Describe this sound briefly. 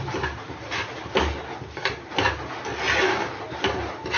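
Steel spatula scraping and stirring semolina as it roasts in ghee in a frying pan: a run of irregular scraping strokes against the pan.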